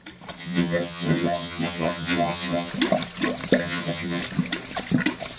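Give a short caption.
Sludgy heating-circuit water gushing and splashing from a drain hose into a toilet bowl during a heating-system sludge flush.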